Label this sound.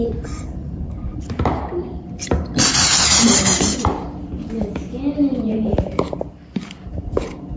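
cooking spray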